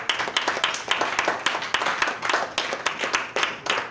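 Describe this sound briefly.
Audience applauding.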